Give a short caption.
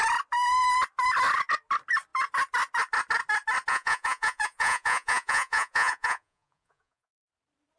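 Female red junglefowl calling.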